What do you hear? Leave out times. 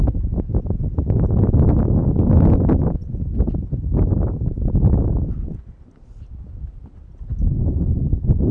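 Footsteps knocking on wooden boardwalk planks, mixed with heavy rumbling close to the camera's microphone.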